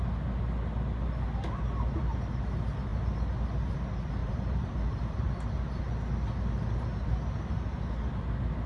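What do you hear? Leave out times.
Steady low rumble and hum of shinkansen trains at a station platform, heard from inside a standing Tokaido Shinkansen car, as an N700-series train on the neighbouring track moves slowly past; a few faint clicks.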